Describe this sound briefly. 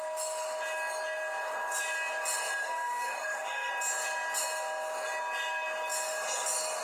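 Temple bells ringing without pause during aarti before the deity: a steady, unbroken clanging with several sustained ringing tones.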